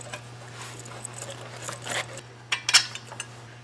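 Light metallic clinks and knocks from a steel sulky frame arm being handled and shifted into place, the loudest a couple of sharp clicks about two and a half seconds in, over a steady low hum.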